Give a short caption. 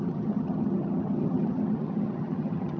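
Audi R8 V10 Plus's 5.2-litre V10 running steadily while the car cruises, heard from inside the cabin with the road noise.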